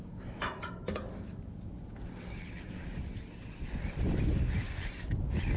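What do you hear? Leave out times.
Spinning fishing reel being cranked to wind in line.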